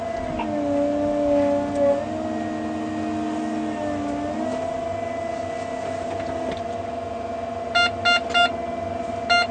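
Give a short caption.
Cat 309 CR mini excavator's diesel engine running steadily under working load.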